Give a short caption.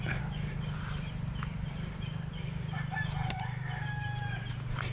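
A rooster crowing faintly over a steady low hum.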